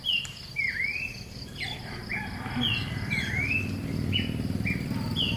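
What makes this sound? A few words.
animal calls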